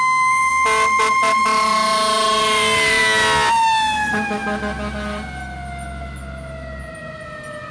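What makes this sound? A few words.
fire truck siren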